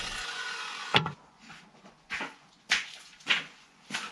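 Wooden boards being handled and set down: a faint fading hiss at first, one sharp knock about a second in, then a few soft knocks.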